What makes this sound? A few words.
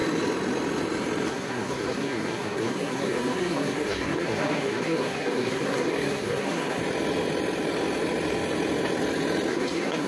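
brazing torch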